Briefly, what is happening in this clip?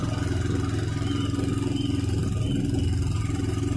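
Small engine of a katinting outrigger boat running at a steady, unchanging speed, a constant drone heard from on board while the boat cruises.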